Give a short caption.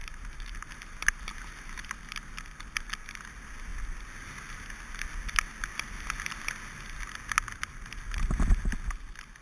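Mountain bike descending a rough dirt and gravel track: tyres crunching and the bike rattling over bumps, with steady wind noise on the microphone.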